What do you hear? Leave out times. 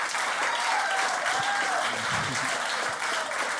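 Comedy club audience applauding, a dense steady patter of many hands clapping.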